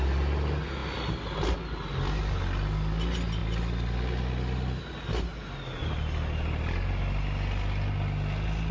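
Simulated diesel truck engine sound from the sound unit of an RC-converted Bruder Unimog toy truck, running steadily and rising and falling as it drives, with a dip about five seconds in. A faint high electric whine glides in pitch over it, and there are a few light clicks.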